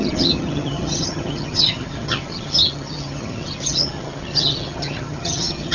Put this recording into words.
3 TYPES D'HÉLICOS DIFFÉRENTS À LA SUITE CILAOS, ÎLE DE LA RÉUNION.